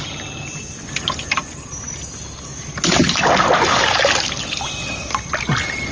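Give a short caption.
Water trickling and splashing in several spells.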